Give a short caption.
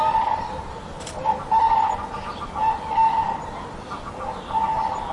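Dry-erase marker squeaking as it is dragged across a glossy notebook cover: repeated short held squeaks.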